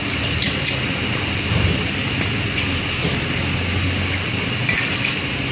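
Pot of mutton stock with freshly added rice simmering, with faint bubbling and a few soft pops over a low steady hum.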